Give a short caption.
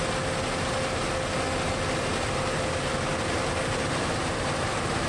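Claas Lexion combine harvester working through the crop: engine and machinery running at a steady, unchanging pitch.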